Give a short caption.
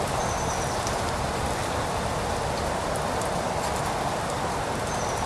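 Steady, even hiss of light falling water drops on foliage and lawn.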